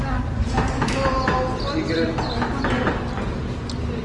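Background conversation of several voices at an eating place, with a few sharp clicks scattered through it.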